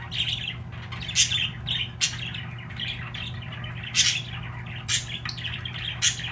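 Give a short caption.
Pet budgerigars chirping: short, sharp high calls coming irregularly and in quick clusters, over a low steady hum.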